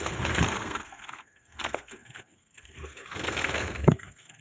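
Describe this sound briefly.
Cage birds calling.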